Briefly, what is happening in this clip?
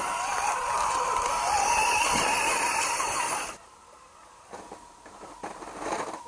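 Electric motor and gear drivetrain of an MST CMX scale RC crawler whining, the pitch rising and falling with the throttle, in several stretches that cut off abruptly.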